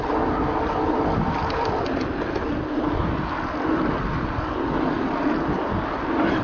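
Wind rushing over the microphone with the rolling noise of a mountain bike riding along.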